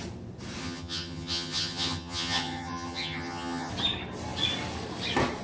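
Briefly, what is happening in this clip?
Dry toasted pumpkin seeds rustling and scraping as they are handled, in irregular bursts.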